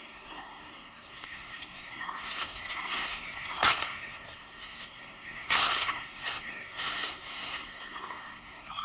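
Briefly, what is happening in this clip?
A steady high-pitched insect drone, with a bird calling in runs of short repeated notes. Several sharp clicks or snaps sound over them.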